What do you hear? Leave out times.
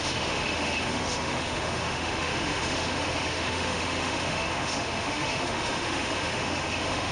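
Steady road and engine noise of a car driving on an expressway, heard from inside the cabin, with a low drone underneath.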